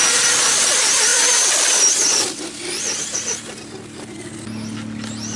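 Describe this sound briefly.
Basher BSR 4WD rally RC car hydroplaning across water: a high-pitched whine from its electric motor and drivetrain, wavering with the throttle over the hiss of spray.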